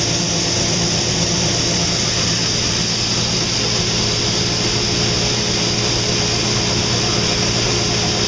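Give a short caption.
Case IH combine running steadily: an even engine drone with a steady high hiss over it.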